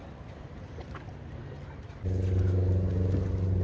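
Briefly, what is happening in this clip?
Wind and water noise aboard a small sailing dinghy.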